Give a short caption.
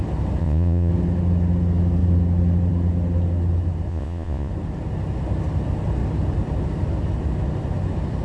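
Steady engine and road noise inside a semi-truck's cab at highway speed.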